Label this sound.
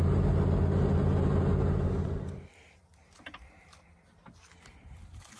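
car interior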